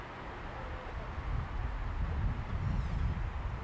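Outdoor street ambience with wind rumbling on the microphone, growing louder and gusting irregularly in the second half. It cuts off suddenly at the end.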